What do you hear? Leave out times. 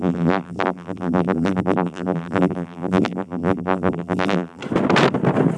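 Wind buffeting a phone's microphone outdoors: a loud, gusty, crackling rumble that rises and falls irregularly throughout.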